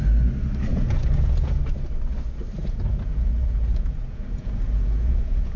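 Low, continuous rumble of a Jeep Rubicon's engine and drivetrain heard from inside the cabin as it crawls over rock, swelling and easing, with scattered small clicks and knocks.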